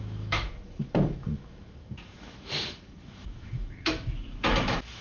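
Handling noise from fishing gear being picked up and set down on a bass boat's carpeted deck: a scattering of short clicks, knocks and rustles, the loudest a couple of knocks about four to five seconds in.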